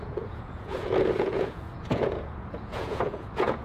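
A post-protector sleeve being pushed along a cedar post, scraping and knocking in about four short strokes.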